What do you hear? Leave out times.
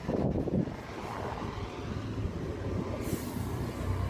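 A motor vehicle going past.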